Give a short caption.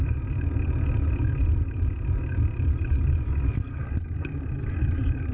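Wind buffeting and road rumble on a bicycle-mounted action camera while riding, a steady low rumble.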